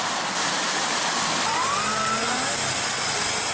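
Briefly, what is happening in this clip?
Off-road 4x4s wading a rocky forest stream: a steady rushing of water mixed with engine noise.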